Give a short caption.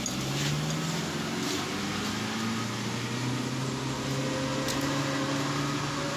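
A motor running steadily, its hum slowly rising in pitch.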